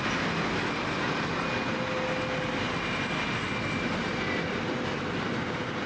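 Pacific National container train hauled by NR class diesel-electric locomotives passing, giving a steady rumble of engines and rolling wagons on the rails.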